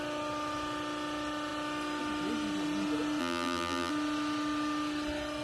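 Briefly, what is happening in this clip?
Hydraulic power unit of a vertical wiper-rag baler running with a steady hum while the press plate compresses cloth.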